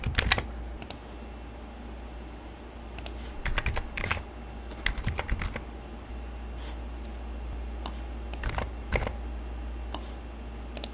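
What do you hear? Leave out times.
Computer keyboard keys and mouse buttons clicking irregularly, sometimes in quick clusters, over a steady low hum.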